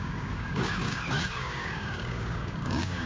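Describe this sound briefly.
Dirt bike engines revving up and down as riders come through one after another, the throttle rising and falling.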